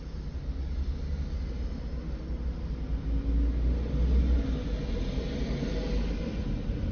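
Steady low rumble heard from inside a stationary car's cabin. Traffic passing in front swells to its loudest about halfway through, with a rising hiss of tyres, then fades.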